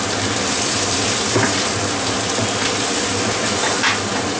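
Freshly added cashew paste sizzling in hot fat in a frying pan while a wooden spatula stirs it, with a couple of short spatula scrapes. A steady low hum runs underneath.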